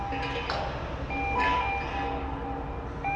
Crane and work noises at floating dock, Dunkerque, France - MOTU traveller Mk3, Rode NT-2A